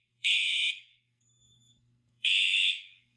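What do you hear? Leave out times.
Fire alarm horn sounding an evacuation signal in the temporal-three pattern.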